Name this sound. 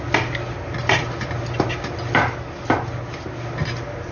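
rolling pin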